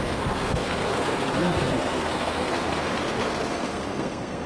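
Drain water gushing out of an outfall pipe and splashing onto the stony river foreshore: a steady hiss of falling, splashing water that fades over the last second or so.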